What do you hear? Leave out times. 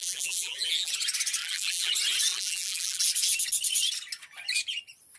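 A large flock of budgerigars chattering and chirping continuously in a dense, high-pitched din.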